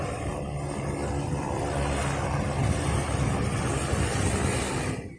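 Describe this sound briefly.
Large multirotor cleaning drone's propellers whirring steadily as it descends and touches down.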